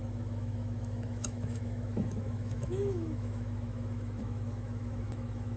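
A steady low hum, with a short rising-and-falling hummed 'mm' from a child about three seconds in and a few faint clicks.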